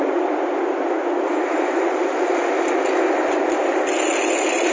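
Ragusa XM800 rear hub's freehub ratcheting as the rear wheel is spun by hand, giving a dense, steady buzz.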